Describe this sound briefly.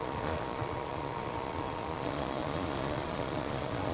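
Two-layer blown film plant running.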